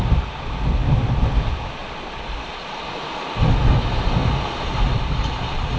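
Wind buffeting the microphone in two long gusts, one starting just after the beginning and one about three seconds in, over the steady wash of surf breaking on rocks.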